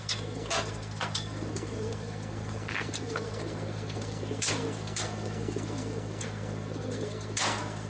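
Racing pigeons cooing steadily inside the wire crates of a transport truck, over a steady low hum. Sharp clicks sound about six times as the crate fastenings are handled, the loudest about two-thirds of the way in and near the end.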